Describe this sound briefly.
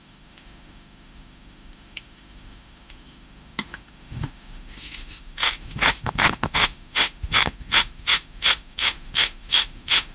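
A hand-twisted spice mill grinding salt and chili.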